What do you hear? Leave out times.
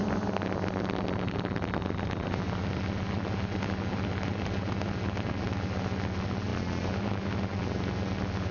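Firework bangs and crackles with a falling whistle.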